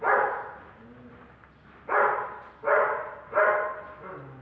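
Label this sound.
dog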